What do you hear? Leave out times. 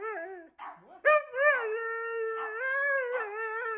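Siberian husky "talking".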